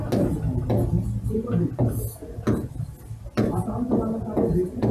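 Marker pen writing on a whiteboard: irregular sharp taps of the tip on the board, with short rubbing strokes as each letter is drawn.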